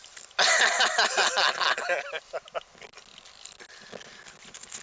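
Fishing reel's drag clicking rapidly as a hooked fish pulls line off the spool. The clicking starts suddenly just over half a second in, lasts about a second and a half, then thins out and fades.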